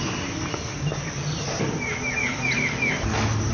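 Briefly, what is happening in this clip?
Birds calling over background ambience.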